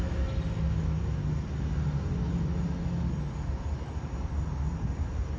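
Distant Long Island Rail Road diesel train: a low, steady engine drone with a faint hum, growing a little fainter in the second half.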